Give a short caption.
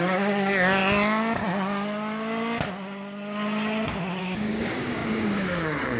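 Rally car engines revving hard through a hairpin, the note climbing and dropping again and again through gear changes, with a few sharp cracks.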